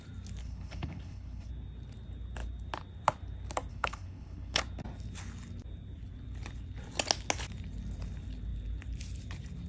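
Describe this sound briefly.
Hands stretching, folding and poking soft butter slime: scattered sticky clicks and pops as air pockets in the slime are pressed out.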